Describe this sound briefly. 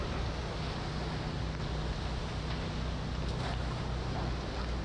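Fire hose nozzle spraying a steady, loud rush of water onto smouldering debris, with a steady low engine hum underneath.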